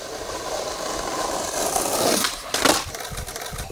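Skateboard wheels rolling on asphalt, growing louder as the skater approaches. A little under three seconds in come sharp clacks of the board, the last one the loudest, as the trick fails and the skater bails.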